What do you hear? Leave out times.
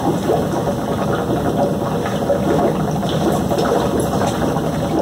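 Methane from a lab gas jet bubbling through soapy water in a tub: a steady bubbling with many small pops as the foam builds.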